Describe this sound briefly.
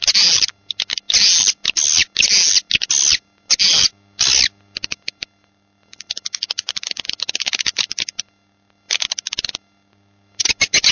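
Swiftlet lure recording ('suara tarik') of edible-nest swiftlets: loud bursts of shrill twittering chirps separated by short gaps.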